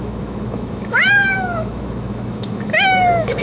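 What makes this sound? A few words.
cat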